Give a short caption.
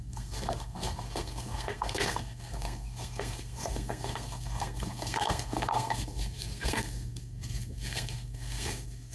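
Close handling noise as hands dress an action figure in a felt jacket and thread its cord lace: irregular fabric rustles with small taps and clicks, over a faint steady low hum.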